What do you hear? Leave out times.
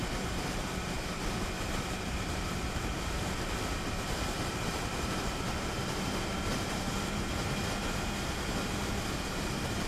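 BMW S1000RR sport bike's inline-four engine running steadily at cruising speed, under a dense, constant rush of noise, its higher tones creeping up slightly in pitch.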